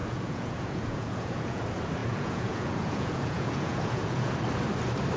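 Steady rush of water running out of a fish-ladder pool as it is drained, growing slightly louder over the few seconds.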